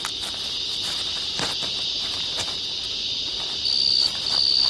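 Insects chirring steadily in a high band, with a louder shrill trill that cuts in and out in pulses from about four seconds in. A few faint rustling clicks sound underneath.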